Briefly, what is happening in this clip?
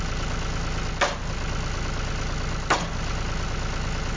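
John Deere tractor engine idling steadily.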